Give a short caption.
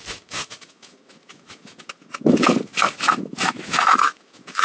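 Small gravel stones clicking and clattering in scattered bursts as gravel is spread by hand from a bucket.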